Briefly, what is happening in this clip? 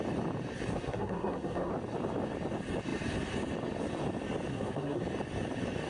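Red rack-railway locomotive hauling a train of coaches, running slowly toward the platform with a steady drone of engine and running noise.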